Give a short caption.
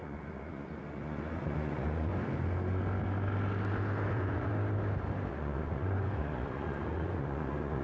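Engine and wind noise of a vehicle travelling along a road, a low hum that swells and eases in turn.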